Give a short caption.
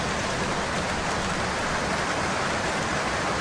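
Steady rain falling, an even hiss with a few slightly louder drops.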